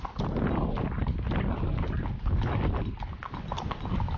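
Hooves of several horses clip-clopping on a tarmac road, a busy, uneven patter of hoof strikes over a low rumble.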